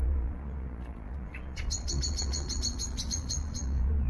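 Common blackbird calling at dusk: a few faint notes, then from about two seconds in a fast, even series of sharp, high chink notes, about six a second.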